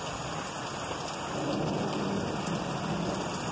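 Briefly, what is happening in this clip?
Steady rain falling during a thunderstorm, with thunder rumbling under it.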